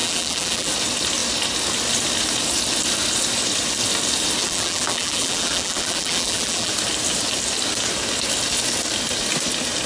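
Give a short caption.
Sliced meat frying on a stovetop griddle: a steady sizzling hiss with scattered pops and crackles.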